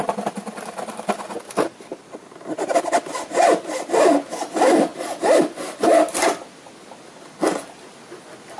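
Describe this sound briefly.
A fine-toothed razor saw cutting through the covered wooden wing centre section of a model aircraft.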